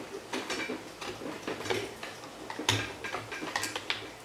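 Irregular metallic clicks and light knocks from a GForce GF2P 12-gauge pump shotgun's barrel and action being handled and fitted together during reassembly, the loudest click about three seconds in.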